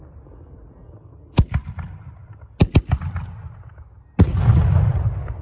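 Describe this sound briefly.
A firework firing a volley of shots into the sky, with six sharp bangs.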